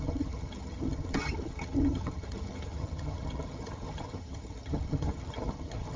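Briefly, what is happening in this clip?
Low steady rumble of a car's engine and tyres heard from inside the cabin as it creeps slowly through a parking lot, with a few short clicks and knocks scattered through it.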